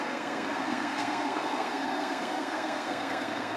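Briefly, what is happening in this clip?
Steady rushing of a gas pump filling a car's tank through the nozzle, with a few faint clicks.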